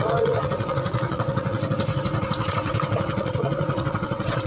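A small engine idling steadily with a fast, even putter.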